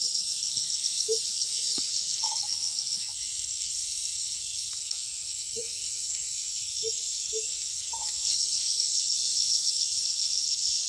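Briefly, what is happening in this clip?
Insects shrilling.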